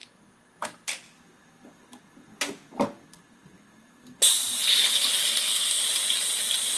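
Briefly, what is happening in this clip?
A few light clicks.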